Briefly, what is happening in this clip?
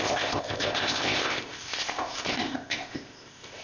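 Crinkling plastic wrap and handling of a rolled diamond painting canvas and its packaging.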